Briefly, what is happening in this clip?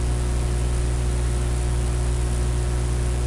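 Steady low electrical hum under an even hiss: background noise, with no distinct mechanical sound.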